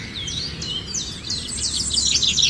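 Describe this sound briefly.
Songbirds singing.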